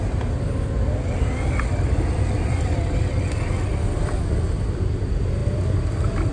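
Electric motor and gearbox of a WPL C24 1/12-scale RC crawler whining, the pitch rising and falling with the throttle as it crawls over rocks, with a few sharp clicks over a steady low rumble.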